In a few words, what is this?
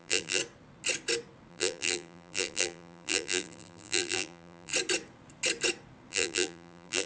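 servo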